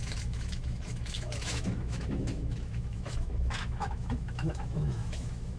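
Trading cards and plastic wrappers being handled on a table: scattered light rustles and clicks over a low steady hum.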